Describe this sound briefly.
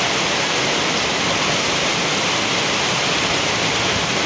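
Heavy rain pouring onto wet asphalt: a steady, dense hiss of drops splashing on the flooded road surface.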